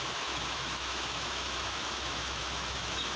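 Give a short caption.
Heavy rain pouring onto a paved road, a dense, steady hiss.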